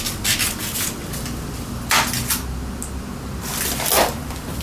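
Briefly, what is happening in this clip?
Magazine pages being handled: several short, separate paper rustles over a faint steady low hum.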